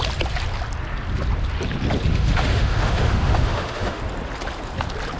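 Wind buffeting the microphone in a strong rumble, with water splashing and spattering as a hooked corvina thrashes at the surface in the shallows.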